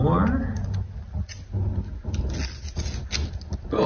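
Tape being peeled off a painted canvas: a scattered series of short crackles and ticks.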